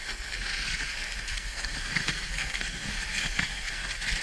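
Dog sled running over packed snow, heard through a GoPro's waterproof housing: a steady muffled rumble and hiss from the runners, with a few small knocks from bumps in the trail.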